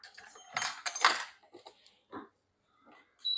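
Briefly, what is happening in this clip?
Handling noise at a repair bench.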